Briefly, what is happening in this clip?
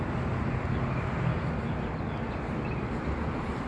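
Steady low outdoor rumble with faint short high chirps now and then.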